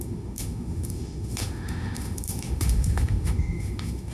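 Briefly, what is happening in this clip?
Plastic bag of chunky glitter crinkling as it is handled, with scattered small clicks and ticks over a low steady background hum.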